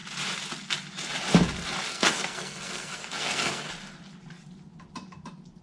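Plastic packaging bag crinkling and rustling as it is pulled open and handled, with a single thump about one and a half seconds in. It dies down to a few faint clicks near the end.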